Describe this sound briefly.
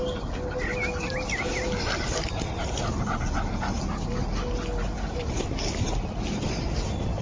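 A dog panting and sniffing as it noses through long grass, with the grass rustling against it. Birds call in the background, including a repeated low cooing.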